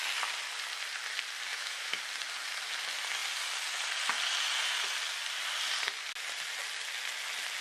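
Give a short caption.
Marinated pork ribs sizzling in oil in a frying pan: a steady hiss with scattered pops and crackles.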